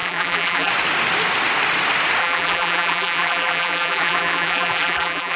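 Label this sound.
applause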